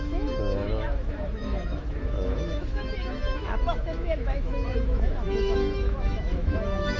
Paris, Boulevard Richard Lenoir, Market ambience with accordion player
Market ambience with accordion player